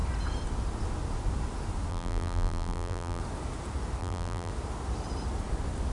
Laverstock, UK - 025 Birds and a shotgun
Salisbury, UK, 25 January